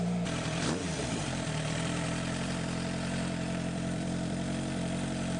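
A 1986 Kawasaki GPZ1000R inline-four idling hot at operating temperature. Its note shifts and wavers briefly about half a second in, then runs steady. At this heat it should be dropping cylinders from lost spark, but it is not acting up.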